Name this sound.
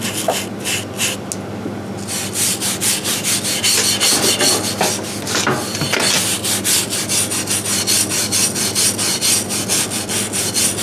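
scrub brush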